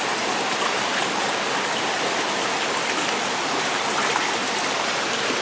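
Small rocky mountain creek flowing: a steady, even rush of water.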